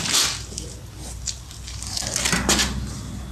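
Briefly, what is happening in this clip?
A lemon crushed under a bicycle's knobby tyre on concrete.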